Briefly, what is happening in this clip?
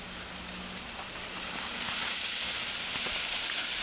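Skis hissing and scraping over packed snow as a skier carves turns, loudest in two long stretches.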